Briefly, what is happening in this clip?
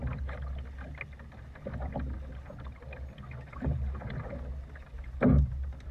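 A small boat rocking on a choppy sea: a steady low rumble of wind and water on the camera microphone, with waves slapping the hull in scattered knocks.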